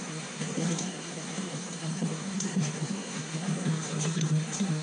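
Twisted rope being handled and pulled through its loops as a knot is tied: uneven rubbing and scraping with scattered light ticks.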